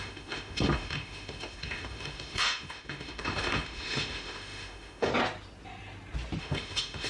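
Large cardboard box being handled and opened by hand: scattered knocks, scrapes and rustles of cardboard and packing tape, with one sharp crack a little under two and a half seconds in.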